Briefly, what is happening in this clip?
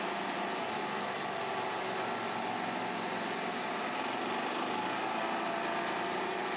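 Club Car DS golf cart's single-cylinder four-stroke gas engine running steadily under throttle, its pitch wavering only slightly. The governor is not holding the engine speed back, which the mechanic takes for a possibly damaged governor.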